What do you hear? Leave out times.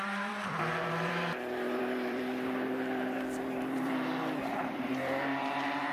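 Rally cars' engines at full throttle, one car after another passing on the stage. Each engine revs up and drops in pitch at gear changes, over and over.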